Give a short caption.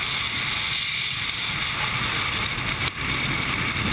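Loud, steady rush of freefall wind buffeting the microphone of a helmet-mounted camera.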